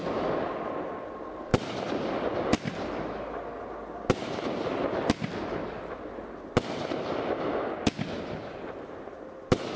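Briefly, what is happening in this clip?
A 500 g, 30-shot consumer fireworks cake firing.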